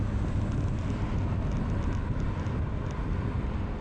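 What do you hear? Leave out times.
Wind rushing over the microphone of a camera moving along a roadside cycle path, with car traffic passing on the road alongside.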